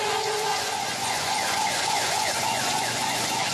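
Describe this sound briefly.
A siren sounding over the even hiss of heavy rain.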